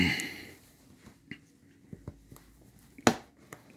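Vinyl mast support loop being pulled hard down over a bamboo kite frame's cross support: a few small ticks, then one sharp snap about three seconds in as the fitting falls into place.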